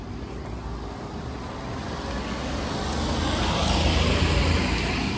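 A passing vehicle: its noise swells to a peak about three and a half to four and a half seconds in, then fades. Under it runs a steady low rumble of wind on the microphone.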